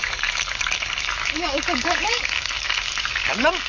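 Chicken wings frying in hot oil in a pan on a portable gas stove: a steady crackling sizzle with dense popping of spattering fat, which the cook puts down to rainwater getting into the oil.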